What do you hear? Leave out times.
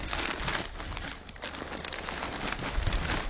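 Potting mix pouring out of its plastic bag into a plastic wheelbarrow tub: a continuous pattering hiss of falling soil, with the bag rustling as it is handled.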